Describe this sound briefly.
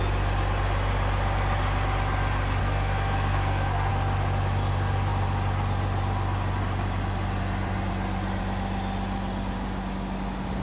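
Renault R340 Major tow truck's diesel engine idling steadily.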